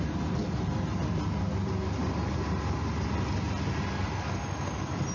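Diesel locomotive engine running steadily while the train stands still, heard close up beside the locomotive, with a heavy low rumble.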